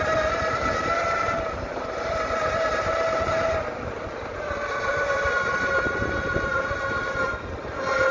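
SYL-08 V3 electric mountainboard's motors whining at a steady pitch over a low rumble from its wheels. The whine fades briefly three times, about one and a half seconds in, around the middle and near the end.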